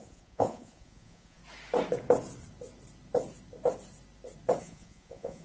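Marker pen writing on a whiteboard: faint, short, irregular strokes and taps, roughly two a second, with a quick cluster of strokes about one and a half seconds in.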